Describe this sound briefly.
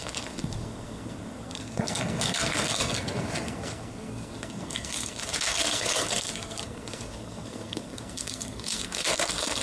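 Foil trading-card pack wrappers crinkling and being torn open by hand.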